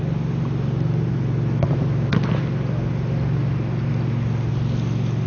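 Two sharp thuds of a football about half a second apart, a shot being struck and then met by the goalkeeper, over a steady low hum.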